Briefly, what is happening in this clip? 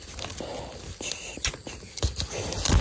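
Swiss Army knife blade cutting through raw potatoes over a plastic zip bag.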